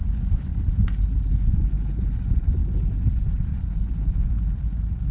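Steady low rumble of wind buffeting the microphone, with one faint click about half a second in.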